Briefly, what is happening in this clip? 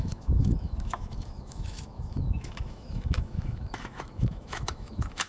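Handling noise from a Colt LE6940 AR-15 carbine being set into a lead sled rest: scattered clicks and knocks of the rifle against the rest.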